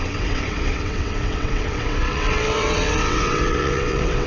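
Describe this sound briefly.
Motorcycle engine running at road speed with heavy wind rush on the microphone.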